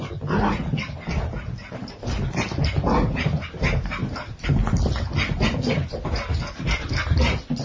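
A puppy making dog noises as it plays, among a quick, irregular run of short knocks and scuffs.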